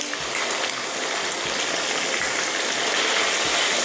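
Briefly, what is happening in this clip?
Chicken pieces deep-frying in very hot oil in a wok, a steady loud sizzle with garlic and black pepper just added.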